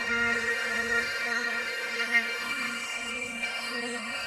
Camaret-sur-Mer, France - Bagpipes on Pen-Hir
Bagpipes player in front of the sea, in front of Pen Hir
Recorded with zoom H6 and wind
Bretagne, France métropolitaine, France